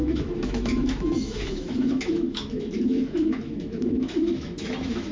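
Many racing pigeons cooing together, a continuous overlapping chorus of low warbling coos, with a few light clicks.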